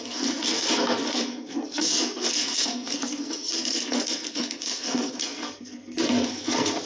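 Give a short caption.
Hollow white plastic toilet cistern and its plastic fittings being handled and fitted.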